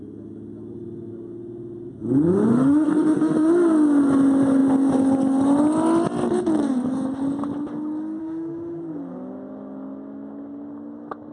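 Two drag-race cars, one of them a turbocharged six-cylinder Audi A3, held at raised revs on the start line, then launching hard about two seconds in. The engine pitch climbs with quick gear changes, then fades as the cars run away down the strip.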